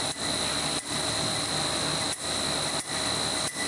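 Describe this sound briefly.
Corn puff snack extruder line running.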